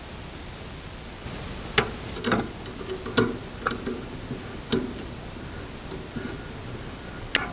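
Small metallic clicks and clinks of a hand tool working on a Land Rover's battery terminal, irregular and of varying loudness, starting about one and a half seconds in after near silence.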